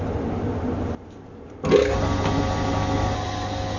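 Sieg C3 7x14 mini metal lathe starting up about two seconds in and running unloaded with a steady, multi-toned whine, after a low background hum.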